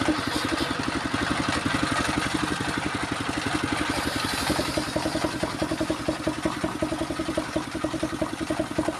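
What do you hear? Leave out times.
Engine-driven table circular saw running steadily with a rhythmic engine pulse while the blade rips mahogany boards.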